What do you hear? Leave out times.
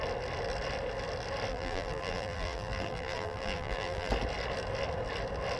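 Fixed-gear bicycle riding along a paved street: a steady whir of tyres and drivetrain with some wind, broken by a few sharp knocks as the bike jolts over bumps in the road.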